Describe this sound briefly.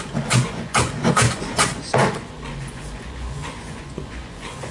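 Chef's knife chopping pickled cucumber slices on a cutting board.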